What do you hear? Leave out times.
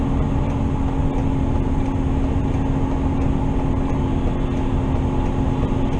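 MAN Lion's City CNG city bus standing with its natural-gas engine idling, heard inside the driver's cab: a steady hum with a few low held tones.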